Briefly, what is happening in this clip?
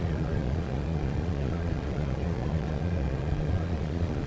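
Cockpit noise of a C-17 Globemaster in flight: a steady rush of airflow and the drone of its four turbofan engines, heaviest in the low range.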